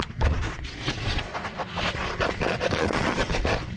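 Scattered clicks and rustles of a handheld phone being moved about while a person shifts around inside a car, with a louder rustle about three seconds in.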